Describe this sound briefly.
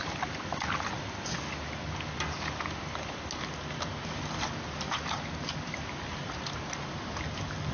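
Raw whole chickens being massaged by hand in marinade in a stainless steel bowl: scattered wet squelches and sticky clicks.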